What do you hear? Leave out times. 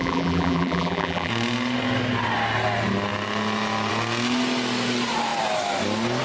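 Heavy truck diesel engine with a straight-through exhaust, revving up and down several times.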